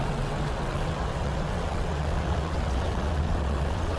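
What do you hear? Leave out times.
River water rushing and churning over a shallow riffle.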